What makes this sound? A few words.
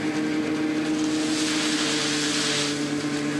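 threshing machine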